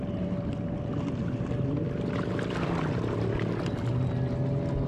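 Steady drone of a boat engine running out on the lake.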